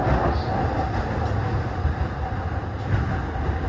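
Commuter train running at speed, heard from inside the carriage: a steady rumble of wheels on rails with running hiss.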